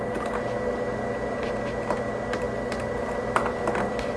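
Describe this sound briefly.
Scattered light clicks and taps of RCA cable plugs being handled and pushed into a flat-screen TV's side jacks, over a steady hum.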